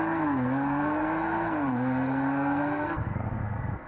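Audi RS5's 2.9-litre twin-turbo V6 accelerating hard from a launch, its pitch climbing with two quick upshifts of the eight-speed automatic, about a half and one and a half seconds in. The engine sound cuts off suddenly about three seconds in, leaving a much fainter steady noise.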